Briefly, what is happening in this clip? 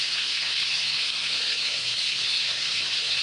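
Breaded chicken strips frying in a skillet of hot oil: a steady sizzle.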